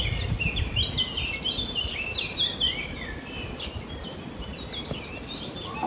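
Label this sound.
bird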